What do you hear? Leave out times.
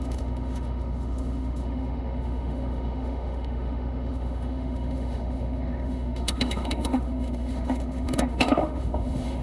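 Steady low drone of a running vehicle hauling a load.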